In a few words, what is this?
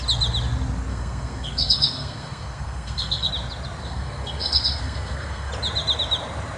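bird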